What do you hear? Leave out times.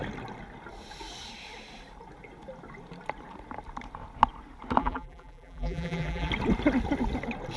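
A scuba diver breathing through a regulator underwater: short hissing inhalations alternate with longer gurgling bursts of exhaled bubbles, several breaths in turn.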